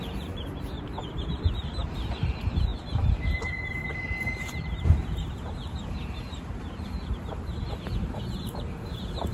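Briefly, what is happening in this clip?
A brood of young chicks peeping constantly, many short high calls in quick succession.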